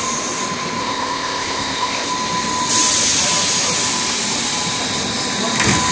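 Hamburg U-Bahn DT4 metro train running into a station, heard from inside the car. Its traction electrics whine at a steady pitch, which stops near the end. A hiss rises about two and a half seconds in, and loud clattering knocks come just before the end.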